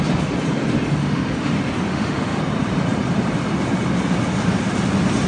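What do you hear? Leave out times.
A freight train of bogie tank wagons rolling steadily past on the near track: a continuous rumble of wheels on the rails.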